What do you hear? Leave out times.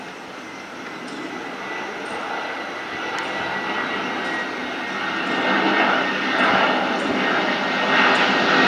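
The two CFM56 turbofan engines of an Airbus A319 jet airliner on approach, passing low overhead with its gear down.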